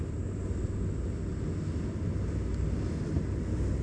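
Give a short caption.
Motorboat engines running as boats pass.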